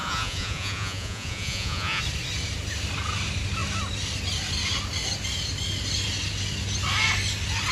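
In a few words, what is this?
birds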